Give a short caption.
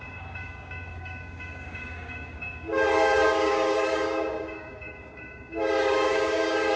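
Grade-crossing bell ringing while a diesel locomotive's multi-note air horn blows the crossing signal: two long blasts, one short.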